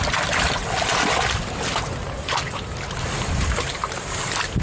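Water splashing and sloshing irregularly in a shallow muddy pond as a hooked fish thrashes on the line, with a few sharper splashes early on and a heavier splash near the end.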